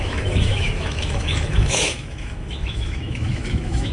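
Water from a small fountain jet splashing and dripping into a tiled pool, over a steady low rumble, with one short, sharp hiss about two seconds in.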